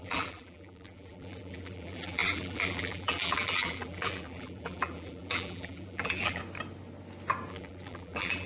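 Spoon stirring a wet mix of grated vegetables and mayonnaise in a glass bowl: irregular clinks and scrapes of the spoon against the glass, with a short lull about half a second in.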